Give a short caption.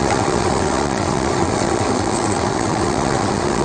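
Steady cabin noise of a jet airliner taxiing after landing: the underwing engines at idle and a low rumble from the airframe rolling over the taxiway.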